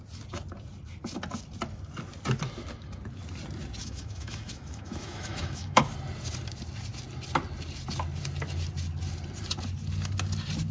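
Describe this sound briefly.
Handling noise from a Phillips screwdriver and gloved hands working a car's fuel filter canister loose from its bracket: scattered small clicks, scrapes and taps, with a few sharper knocks.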